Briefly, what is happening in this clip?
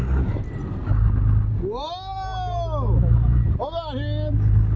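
Steady low engine rumble of a vehicle driving on an icy road.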